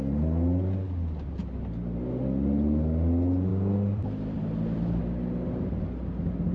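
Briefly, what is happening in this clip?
VW Golf Mk1's 1.8 16-valve four-cylinder on twin Weber carburettors, through a Supersprint exhaust, running under load.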